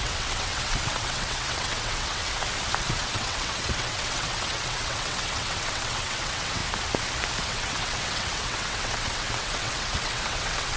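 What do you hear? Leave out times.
Steady rain falling: an even hiss of drops.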